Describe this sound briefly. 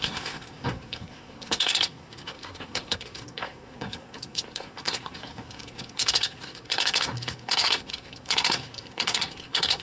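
Staple gun firing staples through polythene sheet into a timber frame.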